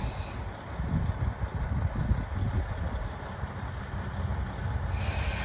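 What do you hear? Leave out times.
KiHa 40 diesel railcar creeping into a station, its diesel engine and wheels giving a steady low rumble.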